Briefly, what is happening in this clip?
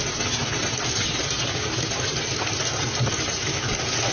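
Water pouring from the fill inlet into a top-load washing machine's drum, a steady gush splashing onto sudsy water.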